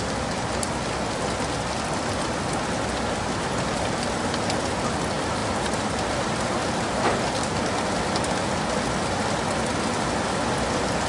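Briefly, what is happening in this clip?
Shallow stream flowing over gravel: a steady, even trickling and splashing of running water.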